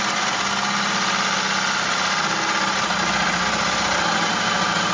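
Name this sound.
motor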